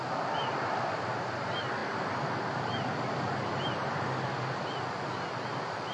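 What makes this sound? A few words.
animal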